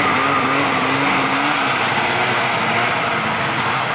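Distant snowmobile engine running, its pitch wavering up and down as the throttle changes, fading out about two seconds in over a steady hiss.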